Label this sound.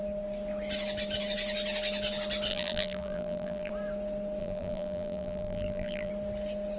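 bird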